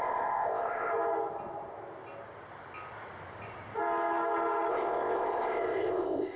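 Amtrak Hartford Line train's multi-tone air horn sounding two long blasts, a short one and the start of another long one: the long-long-short-long grade-crossing signal. The second long blast drops slightly in pitch near its end. The rumble of the approaching train runs between the blasts.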